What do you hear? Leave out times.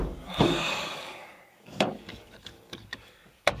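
Several heavy thunks and clunks from a car's body: a door shutting and the hood being unlatched and raised.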